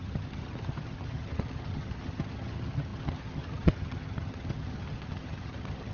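Steady hiss from the blank soundtrack of a silent film, with scattered faint crackles and one loud pop about three and a half seconds in.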